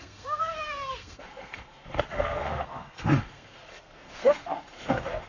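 Border collie vocalizing excitedly: a whine that rises and falls, followed by several short barks and yips, one dropping into a low growl-like woof.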